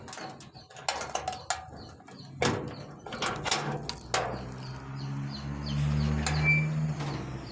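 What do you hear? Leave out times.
Keys jingling and a brass padlock clicking and rattling as it is unlocked on a sheet-metal door, a string of sharp clicks.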